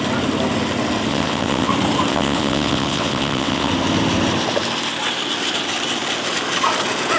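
Marvel Iron Man Plarail battery toy train running round a small loop of plastic track, under a steady rushing outdoor noise.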